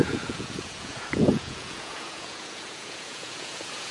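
Steady outdoor background hiss with light wind on the microphone, and a brief low thump about one and a half seconds in.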